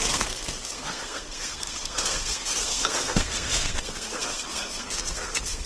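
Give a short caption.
Electric mountain bike ridden fast over a wet, stony, rutted trail: tyres crunching and rattling on mud and loose stones, with frame and suspension clatter and wind rushing on the microphone.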